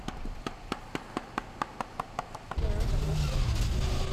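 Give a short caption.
Rally cars at full throttle on a snow-covered gravel stage, passing one after another: engines revving hard and changing pitch through gear changes, fading between cars. In the quieter stretch before the last car arrives, a quick run of sharp pops is heard.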